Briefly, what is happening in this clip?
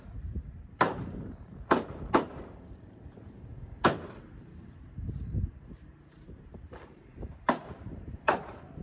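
Plastic shelving unit being knocked together with a mallet: about twenty sharp knocks at uneven intervals, often in quick twos or threes.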